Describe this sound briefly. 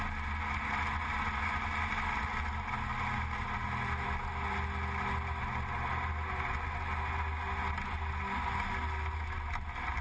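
Gilera Runner 180 scooter engine running steadily while riding at a constant speed, with wind buffeting the microphone.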